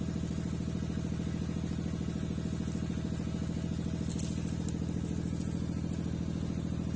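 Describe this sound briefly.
A motor running steadily with an even, unchanging hum.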